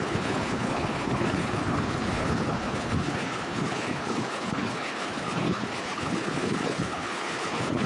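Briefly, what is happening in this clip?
Steady rush of a rain-swollen beck tumbling over small rocky cascades below a waterfall, with faint irregular low thumps throughout.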